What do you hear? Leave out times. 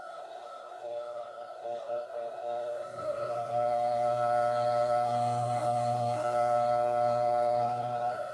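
Thunderbolt 1003A three-phase rotating tornado siren sounding a steady alert tone, growing louder and softer as the horn turns.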